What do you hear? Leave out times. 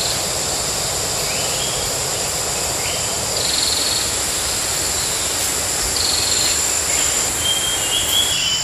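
Outdoor nature ambience: a steady high insect drone with scattered bird chirps.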